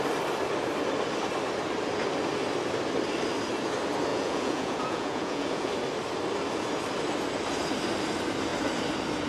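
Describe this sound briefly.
Horn of Amtrak GE Genesis P42DC locomotives sounding two long blasts.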